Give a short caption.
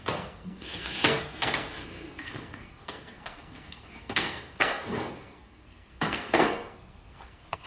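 Metal clinking and scraping in several short, separate bouts, from a thread tap and a small brass fitting being handled and worked in the screw hole of a steel fuel tank clamped in a vice.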